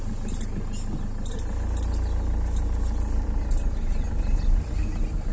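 Car engine and tyres rumbling low and steady, heard from inside the cabin as the car creeps along a dirt road, growing a little louder about one and a half seconds in, with a few faint ticks.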